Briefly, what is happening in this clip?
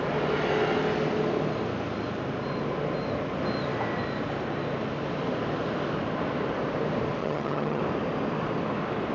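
Steady motorbike and car traffic heard from a moving motorbike in city traffic: engines and road noise.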